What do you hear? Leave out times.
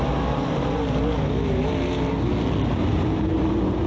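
A pack of dirt-track modified race cars with V8 engines running hard around the oval, their engine notes wavering up and down as the cars go through the turns and down the straights.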